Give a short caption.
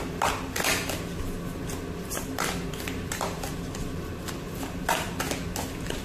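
Tarot cards being handled and shuffled.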